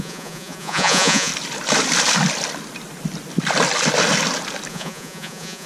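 A person in waders sloshing and splashing through shallow water among broken pond ice, in several bursts, with a sharp knock about one and a half seconds in.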